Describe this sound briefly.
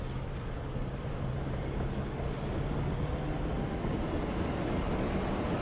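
Nissan Pathfinder R51 driving off-road over a rocky track. The engine runs at a steady low pitch under rough tyre noise on stones, with wind on the microphone.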